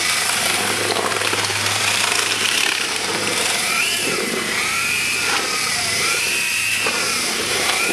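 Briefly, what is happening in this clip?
Corded mud mixing drill with a paddle churning resin-coated pebbles in a galvanized metal tub: a steady motor hum and a whine that wavers up and down in pitch as the load changes, over a gritty noise of the stones.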